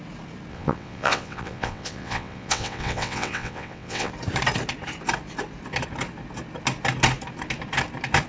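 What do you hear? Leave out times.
Irregular sharp clicks and light metal taps as hands work at the lens housing of a DeSisti studio spotlight.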